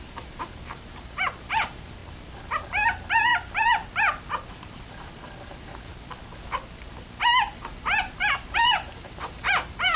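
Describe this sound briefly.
Three-day-old Rat Terrier–Chihuahua cross puppies squeaking and whimpering while nursing: short high-pitched cries in clusters.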